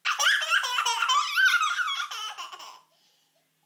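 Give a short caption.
Toddler giggling and laughing in a high-pitched voice.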